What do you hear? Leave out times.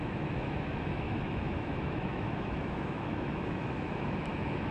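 Airbus A330-243F freighter's Rolls-Royce Trent 700 jet engines at taxi power.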